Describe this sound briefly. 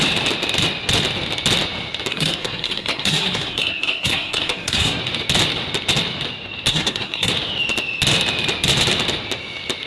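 Night mascletà fireworks: a loud, dense and unbroken barrage of firecracker bangs.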